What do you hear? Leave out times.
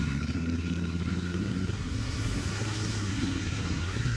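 Motorcycle engines on the move, led by the onboard Kawasaki Z900's inline-four running under way.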